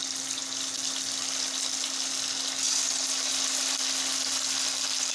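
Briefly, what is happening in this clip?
Marinated chicken pieces deep-frying in hot oil in a kadai.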